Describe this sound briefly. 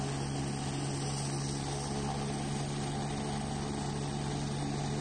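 AgustaWestland helicopter running on the ground before lift-off, its turbine engine and rotor giving a steady low drone with a thin high turbine whine above it.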